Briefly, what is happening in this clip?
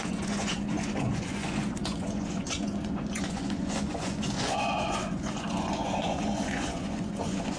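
Close-miked biting and chewing of deep-fried, crispy crumb-coated twisted-dough hot dogs (mot-nani kkwabaegi hot dogs), with the crust crackling in scattered sharp clicks.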